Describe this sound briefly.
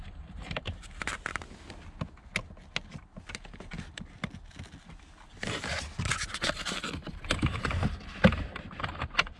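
Plastic cabin air filter housing and filter of a Mercedes-Benz SLK (R172) being handled by hand: irregular scraping, rustling and clicking of plastic parts as the cover and filter are worked free.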